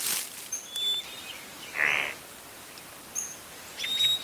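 Forest ambience: scattered short, high bird chirps and a few soft swishing rustles, each about half a second long.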